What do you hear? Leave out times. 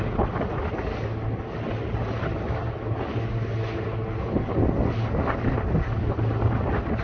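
Wind buffeting the microphone over the steady drone of a small Suzuki outboard motor pushing a 12-foot aluminium boat through choppy sea, with now and then a splash of a wave against the hull.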